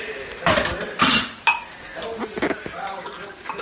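Dishes clattering at a kitchen sink: a couple of sharp knocks and clinks about a second in as a blender's parts and a cup are handled, then a few softer knocks.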